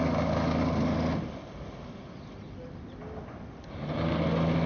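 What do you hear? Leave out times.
Jeanneau 57's bow thruster run in three bursts as the yacht manoeuvres off the dock.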